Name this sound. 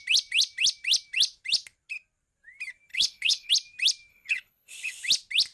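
prinia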